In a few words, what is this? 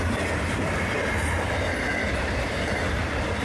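freight train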